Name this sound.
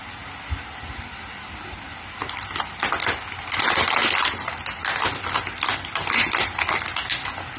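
plastic packaging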